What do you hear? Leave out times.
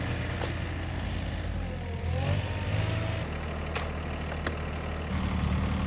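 Compact tractor's engine running steadily at idle.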